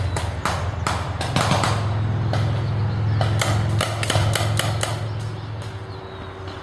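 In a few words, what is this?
paintball marker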